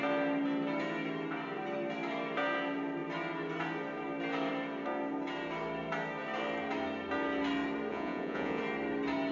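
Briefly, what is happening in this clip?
The seven smaller bronze bells of a cathedral tower, De Poli castings tuned Re3 to Do4, swinging full-circle with flying clappers and ringing together in a continuous, overlapping peal. The strikes come thick and unbroken, with the bells' lingering hum underneath.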